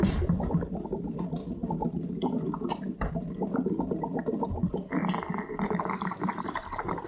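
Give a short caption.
Water pouring out of a 5-litre oak barrel into a stainless steel sink as the barrel is drained of its soaking water, the stream splashing on the steel.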